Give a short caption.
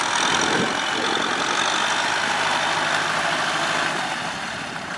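Farm tractor's diesel engine running under load as it pushes through a flooded, muddy rice paddy, its engine speed rising and falling.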